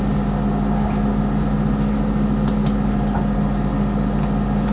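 Steady low electrical hum of room tone, with two faint clicks close together about two and a half seconds in.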